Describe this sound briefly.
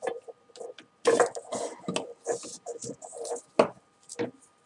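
Paracord rubbing and scraping as a needle and cord are worked through a tightly woven cobra-knot collar and the stitch is pulled taut, in irregular rustles, scrapes and small clicks.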